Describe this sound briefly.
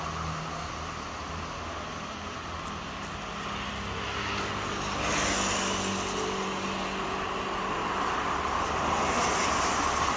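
Road traffic: engines running and vehicles passing.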